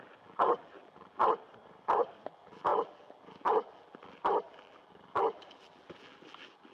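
Rottweiler barking steadily at a helper hidden behind the blind, the bark-and-hold of IPO protection work. It gives about nine sharp barks, one roughly every three-quarters of a second, and stops about five seconds in.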